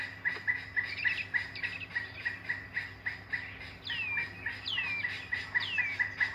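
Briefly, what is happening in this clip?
Woodpecker nestlings begging from a tree nest hole.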